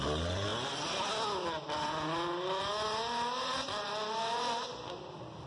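Ferrari F12 Berlinetta's 6.3-litre V12 through an Armytrix valved exhaust, accelerating hard from low revs: the revs climb, drop at a gear change about one and a half seconds in, and climb again. Near the end the sound falls away as the car pulls off into the distance.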